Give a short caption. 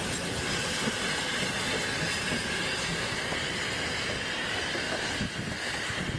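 Narrow-gauge steam train moving slowly past, its wheels clattering over rail joints and squealing on the curves. Steam hisses more strongly in the later part.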